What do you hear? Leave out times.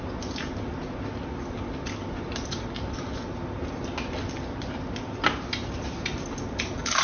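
Close-up eating sounds: chewing and crunching food, with scattered light clicks of dishes and cutlery.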